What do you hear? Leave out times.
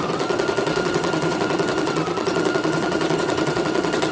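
CNY E900 computerised embroidery machine stitching a design: the needle runs in a rapid, steady rattle, over a high motor whine that dips briefly in pitch now and then.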